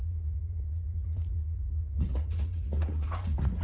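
Quick pattering steps and scuffles on a hardwood floor, starting about a second in and thickest in the last two seconds, over a steady low hum.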